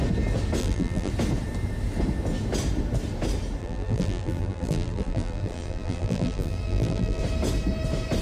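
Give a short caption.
A train running on rails: a steady rumble with frequent sharp clicks from the wheels.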